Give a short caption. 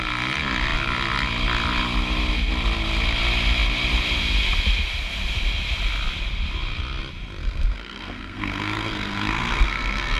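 Motocross bike engine heard from on board, revving hard and rising and falling in pitch through the gears, dropping off briefly several times as the throttle is closed.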